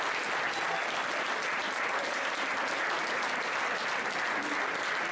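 A large crowd of football supporters clapping their hands, a steady, dense applause with many hands clapping close by.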